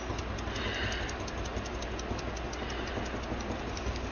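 A paint-loaded sponge dabbed over and over on a vinyl stencil on a ceramic bisque plate: faint, quick taps, several a second.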